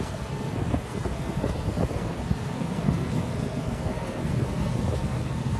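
Motorboat engine running steadily at speed, a continuous low drone under wind buffeting the microphone.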